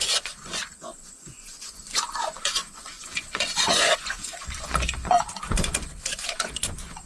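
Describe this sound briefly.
Dishes and utensils knocking and clinking in a meal set out to eat.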